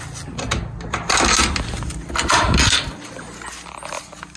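Wooden chicken coop door with a wire-mesh panel being unlatched and pulled open: a few light clicks, then two loud rattling scrapes about a second apart.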